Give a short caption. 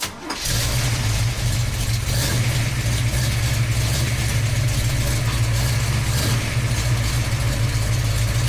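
Pontiac 467-cubic-inch V8 in a 1969 GTO running through newly fitted electric exhaust cutouts, a loud unmuffled rumble heard close to the exhaust under the car.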